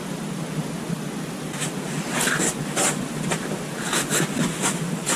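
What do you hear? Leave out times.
Handling noise as an ice angler crouches by the hole and takes up his rod.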